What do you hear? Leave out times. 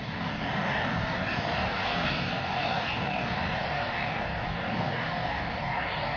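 An Emirates Airbus A380's jet engines on its landing roll just after touchdown.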